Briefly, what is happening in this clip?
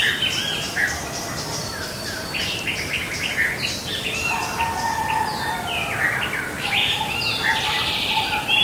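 Several songbirds singing at once: overlapping chirps, trills and short whistled phrases, with a lower repeated phrase running through much of it.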